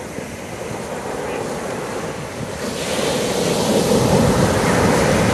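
Ocean surf: waves breaking against boulders and washing up a sandy beach. The rush of water swells about halfway through as a wave crashes on the rocks.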